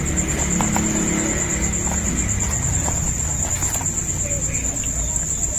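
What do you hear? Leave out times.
Crickets trilling steadily, a faint continuous high-pitched chirring, with a few soft taps from a small cardboard box being handled.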